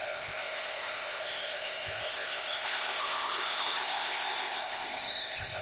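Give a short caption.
Bauer portable band saw running and cutting through the rusty steel of an old exhaust muffler to sever the flange pipe.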